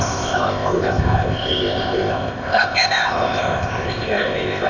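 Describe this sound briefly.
A basketball being dribbled on a hardwood gym floor, with sneakers squeaking and spectators' voices echoing around a large hall.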